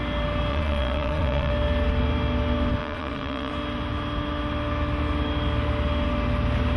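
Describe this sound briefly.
Electric-driven hydraulics of a Sennebogen 870 Electro crawler material handler running with a steady hum over a low rumble.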